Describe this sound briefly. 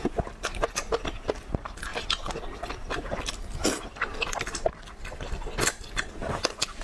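Slurping of wide glass noodles from a spicy broth, with wet chewing: a dense run of small wet smacks and clicks, and a few louder slurps along the way.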